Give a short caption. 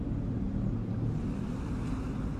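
Seaside ambience: a steady low rumble.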